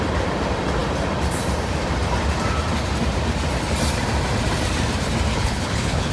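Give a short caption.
Freight cars of a long mixed manifest train, tank cars and covered hoppers, rolling past: a steady rumble of steel wheels on rail.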